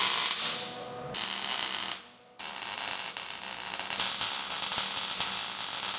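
MIG welding arc crackling as a steel plate is welded onto a loader bucket: a short run, a brief stop a little over two seconds in, then a steady bead of about four seconds.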